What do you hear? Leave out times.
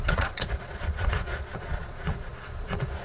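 Hands working the dampened paper lining of a wooden record-player cabinet: small clicks and scratchy rubbing.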